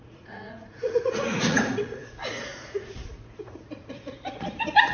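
Several girls laughing and giggling in short, breathy bursts, starting about a second in after a brief hush.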